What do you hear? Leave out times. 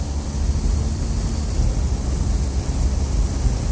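Riding noise from a BMW R 1250 GS Adventure at speed: wind rush and buffeting on the helmet-level microphone over the engine and tyre noise.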